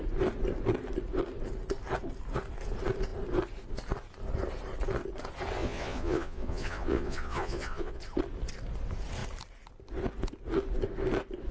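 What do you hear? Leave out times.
Close-miked crunching and chewing of mouthfuls of purple shaved ice, with a spoon scraping into the ice mound. There are many crisp crunches in quick, uneven succession.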